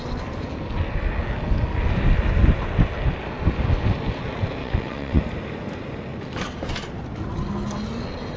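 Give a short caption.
Wind rushing over the microphone and road noise from an e-bike ride, a heavy fluttering rumble that swells and eases, with a few sharp clicks and a couple of faint short rising whines.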